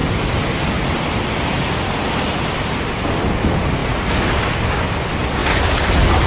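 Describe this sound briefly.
Thunderstorm over a rough sea: a steady rush of wind and waves, with thunder swelling up several times.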